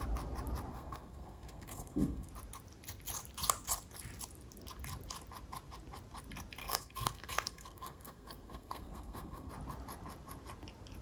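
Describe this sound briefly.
A lop rabbit chewing raw cucumber: a quiet, fast run of small crunching bites.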